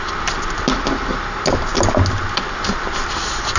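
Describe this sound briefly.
Paper being folded and pressed around a journal cover.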